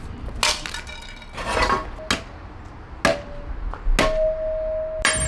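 A series of sharp metallic clanks about a second apart, the fourth followed by a ringing tone held for about a second, and a last bright, high-ringing hit near the end.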